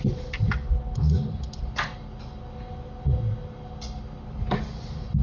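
Computer keyboard keys and mouse buttons clicking: scattered, irregular sharp clicks and soft knocks over a faint steady hum.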